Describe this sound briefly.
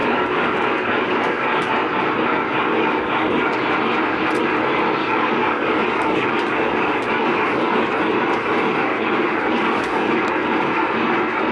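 Lionel O-gauge model trains running on track with a steady rumble.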